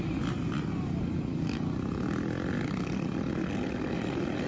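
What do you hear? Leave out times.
Sport quad and dirt-bike engines running loud and revving, with sharp cracks of throttle.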